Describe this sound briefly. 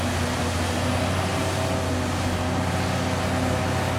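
Hitachi Zaxis 670LCR excavator's six-cylinder Isuzu diesel engine running steadily under hydraulic load while it digs and loads.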